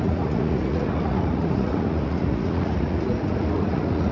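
Steady low rumble of a long escalator running.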